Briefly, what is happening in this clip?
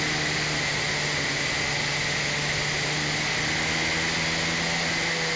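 Propeller motor of a small aircraft running steadily under a loud wind hiss, with a high whine above the hum.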